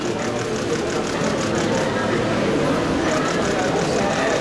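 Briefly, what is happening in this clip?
Overlapping chatter of a room full of people.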